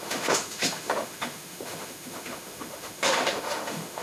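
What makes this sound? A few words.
cat claws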